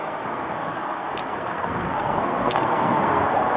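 Steady hiss of road traffic on a multi-lane street, swelling toward the end, with three short sharp clicks spread through it.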